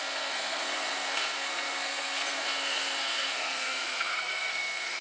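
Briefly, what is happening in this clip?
Portable band saw, mounted upright in a stand, running and cutting through 1/8-inch steel angle iron as the piece is fed into the blade.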